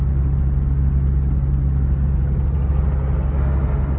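A van's cabin while driving on a highway: a steady low engine drone with road and tyre noise, and the hiss grows louder about three seconds in.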